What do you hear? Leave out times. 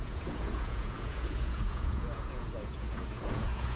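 Steady low hum of the fishing boat's engine running, with indistinct voices of people on deck coming and going over it.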